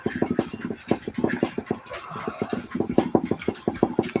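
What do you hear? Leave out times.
A cloth rag rubbing briskly back and forth on a small metal clock housing, wiping off dirt and grime in quick, even strokes.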